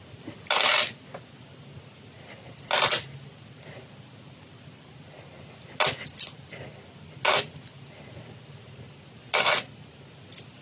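Australian $1 coins clinking as they are handled and set down one or two at a time: about six short clinks a second or two apart, a couple of them in quick pairs.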